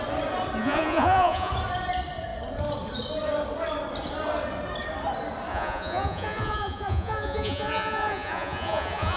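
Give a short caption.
A basketball dribbling on a gym floor during live play, under the voices and shouts of players and spectators.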